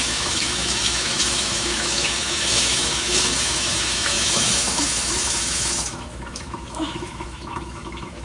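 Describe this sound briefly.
Kitchen-sink tap water running over a child's head as his hair is rinsed and scrubbed by hand, with irregular splashing and rubbing sounds.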